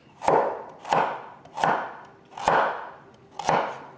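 A chef's knife slicing carrots on the bias, striking a wooden cutting board: five crisp cuts, each a sharp knock that fades quickly, about one every second or less.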